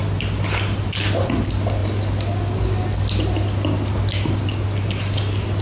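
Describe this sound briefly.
Eating sounds: fingers swiping kadi off a stainless steel plate, and wet mouth smacks from licking fingers and chewing.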